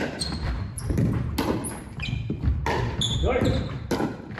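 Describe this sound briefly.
Pickleball play in a gymnasium: sharp pops of paddles hitting the plastic ball and the ball bouncing on the hardwood floor, echoing in the hall.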